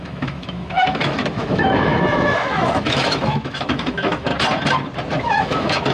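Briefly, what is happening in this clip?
Hydraulic tracked excavator running, its steel bucket scraping and knocking against broken pavement chunks and mud, with frequent irregular clunks and scrapes over the engine.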